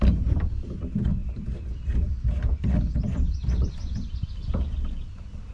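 Low, gusty rumble of wind on the microphone, with scattered knocks and clunks of gear being handled against a metal jon boat. A short run of high, falling chirps sounds in the middle.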